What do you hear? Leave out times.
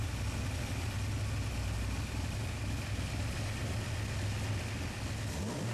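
Performance V8 engine running steadily on a run stand.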